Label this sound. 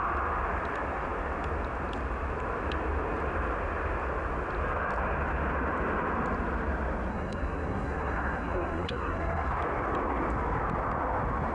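jet airliner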